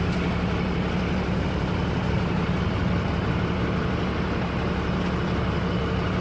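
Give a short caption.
Large vehicle's engine idling close by, a steady low hum.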